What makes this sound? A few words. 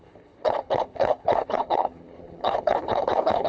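airsoft gun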